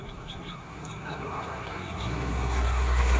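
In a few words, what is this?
chick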